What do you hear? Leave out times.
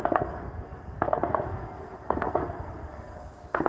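Repeated bursts of rapid automatic gunfire, echoing off the buildings.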